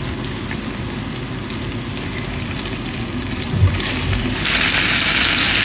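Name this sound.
frying pan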